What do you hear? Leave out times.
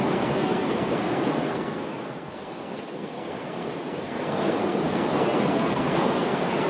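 Ocean waves crashing.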